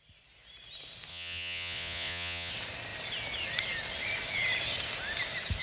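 Outdoor ambience with small birds chirping, many short quick calls over a faint steady background, fading in about half a second in.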